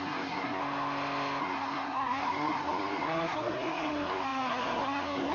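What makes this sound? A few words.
sports car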